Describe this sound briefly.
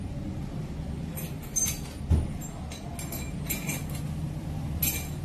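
Steel gearbox parts clinking in the hands: a Royal Enfield Bullet's selector forks and gear shaft being handled and fitted together, in a scatter of small sharp clinks.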